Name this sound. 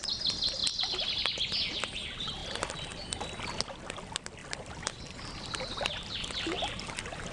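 birds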